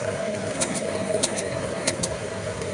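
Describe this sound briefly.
Small stepper motors salvaged from DVD drives driving a homemade Arduino CNC pen plotter as it draws: a steady whine with many irregular light clicks and ticks from the moving carriages.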